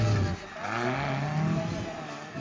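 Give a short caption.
Off-road race buggy's engine revving hard, its pitch climbing and falling as it accelerates and lets off.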